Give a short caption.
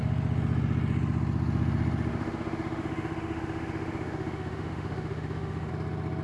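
The 24-horsepower Honda V-twin engine of a Wacker Neuson RD12 vibratory road roller, running steadily.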